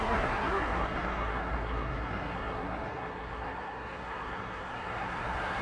Under overpass, Rzgowska/Śląska, this place is like a tunnel.
Four car and two tramway lanes.
Łódź, Poland, 9 February 2012